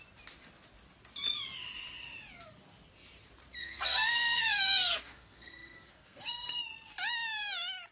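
Young kitten meowing four times in high, arching calls. The second and fourth meows are loud; the first and third are fainter.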